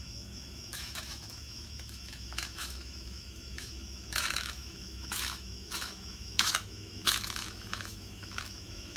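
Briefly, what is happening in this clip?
Insects chirping steadily in the background, with many scattered sharp clicks and taps throughout and a few louder scuffs.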